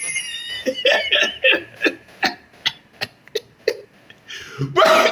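A man laughing: a run of short, breathy laughs that taper off, followed by a louder burst of laughter near the end.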